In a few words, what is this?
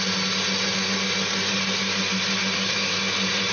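blender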